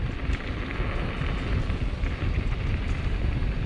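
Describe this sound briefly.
Mountain bike rolling fast down a gravel road: tyres crunching and crackling over loose stones, with the bike rattling and wind buffeting the action-camera microphone.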